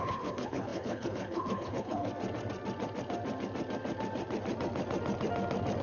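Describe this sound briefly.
Embroidery machine stitching an appliqué design, its needle going up and down in a rapid, even rhythm.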